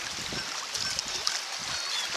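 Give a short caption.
A seabird colony on sea cliffs, many birds calling at once in a continuous din, with water slapping and splashing against the kayak and paddle.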